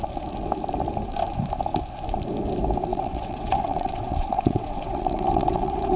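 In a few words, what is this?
underwater ambience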